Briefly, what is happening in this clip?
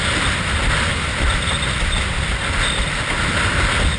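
Wind buffeting a head-mounted action camera's microphone, over water rushing and slapping against a windsurf board sailing through chop.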